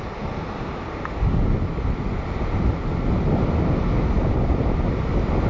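Wind buffeting the microphone over the wash of waves breaking on a rock ledge, easing for about a second early on and then gusting up again.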